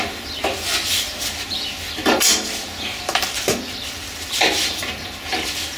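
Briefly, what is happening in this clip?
Scattered metal clanks, knocks and clinks as a sheet-metal squirrel cage blower housing is handled and its motor mount worked loose, with a few louder knocks among lighter clicks.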